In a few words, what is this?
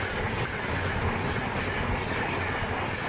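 passenger train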